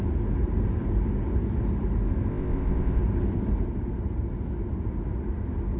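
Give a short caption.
Steady rumble of an airliner's jet engines and rushing airflow heard inside the passenger cabin during the climb after takeoff, with a faint steady hum on top.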